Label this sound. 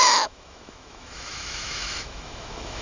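owl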